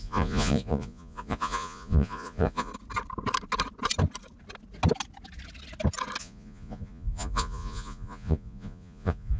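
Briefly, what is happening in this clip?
Brass compression fittings and isolation valves being fitted onto copper pipe: irregular sharp metallic clicks and clinks as the fittings are handled and a pair of grips knocks against the nuts.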